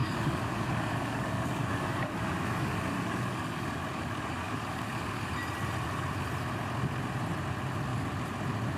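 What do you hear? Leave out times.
Diesel engines of John Deere tractors running steadily under load as they pull mounted reversible ploughs through stubble.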